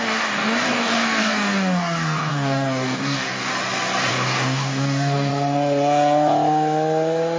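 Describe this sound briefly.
Honda Integra hill-climb race car's four-cylinder engine under hard acceleration.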